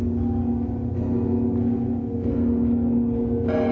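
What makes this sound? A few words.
metal sculpture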